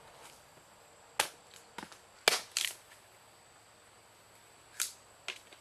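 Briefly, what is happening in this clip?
Small axe chopping and splitting wood.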